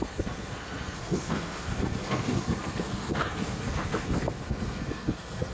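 Steam locomotive working out of sight, with irregular clanks and knocks over a steady low hum and rumble.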